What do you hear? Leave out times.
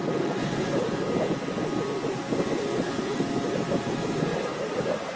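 Moped engine running steadily under way, heard from the moped being ridden, a continuous rough, rattly drone.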